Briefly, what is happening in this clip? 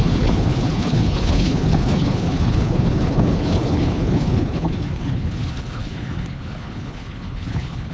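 Hurricane rain and wind beating on a moving car, with tyre noise on the flooded road, heard inside the cabin as a loud, steady low rumble.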